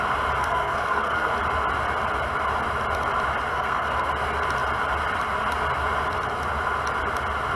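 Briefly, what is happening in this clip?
Steady rushing road noise of a moving 2008 Lexus IS350, picked up from inside the wheel well next to the Tein coilover: tyre roar and air rushing over the microphone, with a low rumble underneath and a few faint ticks.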